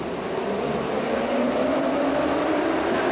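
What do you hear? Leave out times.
Hamburg U-Bahn DT3 stainless-steel train accelerating away from the platform.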